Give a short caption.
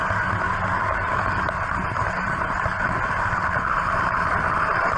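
Märklin H0 model train running steadily along metal track, a continuous rolling whir sprinkled with many small clicks from wheels over the rails.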